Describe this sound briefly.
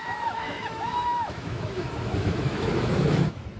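Water rushing down a steep concrete chute.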